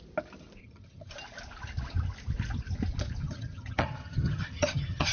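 Raw fish being handled and cut on a wooden chopping board: wet squelching with a few sharp knocks of the knife on the board, over low muffled thuds.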